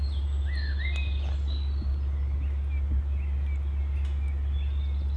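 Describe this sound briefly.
Birds chirping and singing, with a few sharp crackles from a small wood fire and a steady low hum underneath.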